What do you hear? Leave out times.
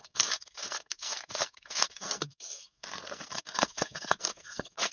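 Plastic snack wrappers crinkling and rustling as packets are handled and set into a plastic storage bin, with many sharp crackles and light taps throughout.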